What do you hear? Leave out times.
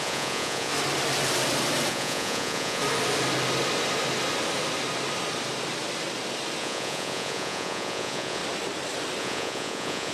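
Freight train rolling past at close range.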